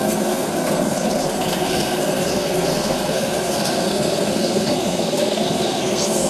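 Philcraft Penny Engine, a tiny toy engine fed through a hose, hissing with a rapid fluttering chatter as its flywheel is turned by hand. Near the end it is let go.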